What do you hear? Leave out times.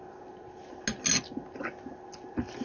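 Light clicks and taps from handling a small hot sauce bottle and a metal spoon.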